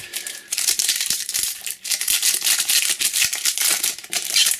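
Foil trading-card pack wrapper being torn open and crinkled by hand: a dense, crisp crackling that dips briefly about two seconds in.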